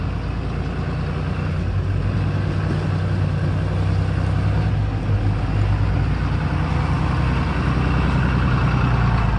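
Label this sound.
pickup truck engine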